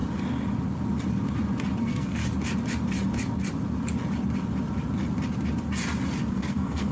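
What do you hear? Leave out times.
Paintbrush scrubbing and dabbing watercolor paint on paper in a run of small, irregular scratchy strokes, over a steady low hum.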